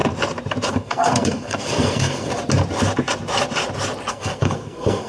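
Plastic splash shield being pushed and worked into place by hand under a car's wheel well: irregular light clicks, knocks and scraping rubs as the plastic shifts against the body.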